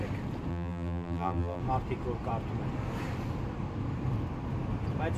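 Steady engine and road noise heard from inside a moving vehicle, with a few short snatches of someone speaking.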